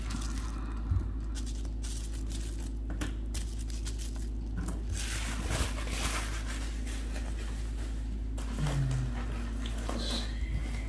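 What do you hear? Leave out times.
Bubble wrap and plastic packaging crinkling and rustling as miniatures are unwrapped by hand, with scattered light clicks of small miniature pieces being set down on the table.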